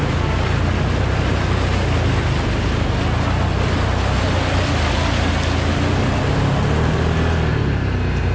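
Can-Am quad's engine running steadily as it rides through a muddy trail, with a continuous rush of tyre and mud noise over the engine's low hum.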